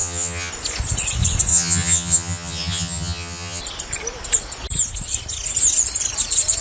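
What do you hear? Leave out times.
Red-necked tanager singing: a continuous stream of very high, thin, rapid notes.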